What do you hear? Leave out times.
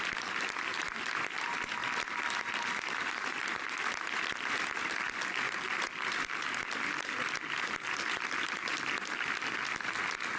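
An audience applauding: many hands clapping in a dense, even patter that holds steady.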